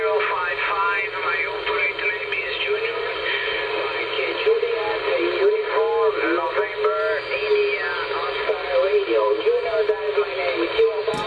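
A distant station's voice received on an 11-metre band radio at 27.560 MHz, coming through the rig's speaker thin and narrow, with steady hiss and a low hum under it. The signal is reported as readable and fairly strong, 5 by 7, and the transmission cuts off at the end.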